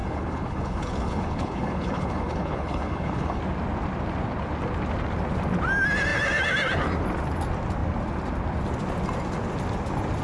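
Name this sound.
horse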